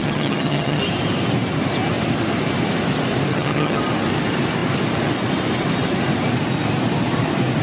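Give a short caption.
Steady hiss of rain on a city street mixed with motorbike traffic, an even wash of noise with no single event standing out.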